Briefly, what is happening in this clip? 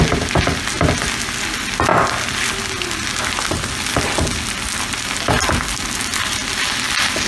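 Corned beef and shredded cabbage sizzling in a frying pan as a wooden spatula stirs and scrapes through it, with frequent taps of the spatula against the pan.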